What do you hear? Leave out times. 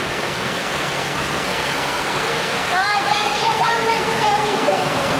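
Steady rushing of water in a penguin pool's circulation, an even noise throughout.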